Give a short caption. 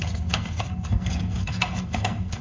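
A toilet-seat fixing nut being unscrewed by a gloved hand from the seat bolt under a ceramic bowl: irregular small clicks and scrapes of the nut turning on the bolt thread and fingers working against the bowl.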